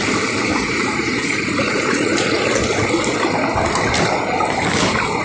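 Small rocky forest stream running steadily over and between stones, with a few light clicks.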